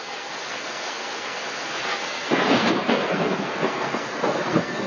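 Heavy rain pouring steadily. About halfway through, a loud rumble of thunder breaks in and rolls on for a few seconds.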